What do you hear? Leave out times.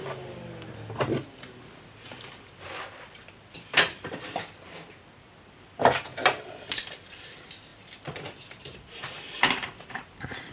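A 12-volt, 700 mA square axial cooling fan running at full speed with a steady whirring hum.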